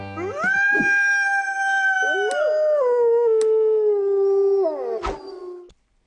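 Wolves howling: one long howl sweeps up and holds steady, a second, lower howl joins about two seconds in, and both slide down and stop about five seconds in. Two sharp clicks sound midway.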